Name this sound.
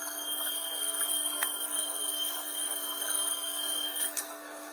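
electric blower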